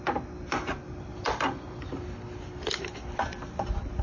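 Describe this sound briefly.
Sharp clicks and clacks of a jobsite table saw being adjusted by hand, about eight of them at irregular spacing, with the saw switched off.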